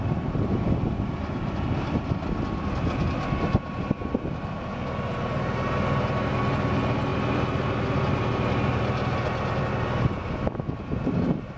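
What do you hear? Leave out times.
International 3588 tractor's turbocharged six-cylinder diesel engine running steadily, with a steady whine above the engine note.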